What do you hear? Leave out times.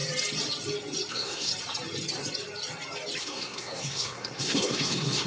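Tap water running into a kitchen sink while chicken pieces are rubbed and rinsed by hand under the stream, with small splashes throughout.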